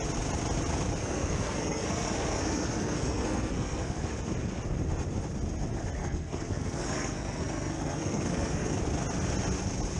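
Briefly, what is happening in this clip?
Onboard sound of a rental kart at speed: its small engine running hard under heavy wind noise on the open kart, with a steady high-pitched whine throughout.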